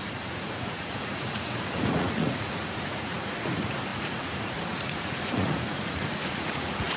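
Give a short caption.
Night insects keep up a steady high-pitched drone over a constant soft hiss.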